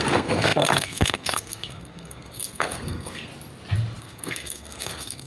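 A bunch of keys jangling and clinking: a few sharp clinks about a second in, then a busier cluster of clinks near the end.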